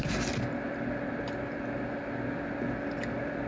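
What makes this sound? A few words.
candy wrapper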